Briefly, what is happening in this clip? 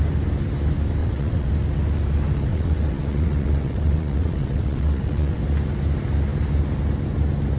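Heavy diesel engine running steadily at constant speed, a deep hum with a broad hiss over it.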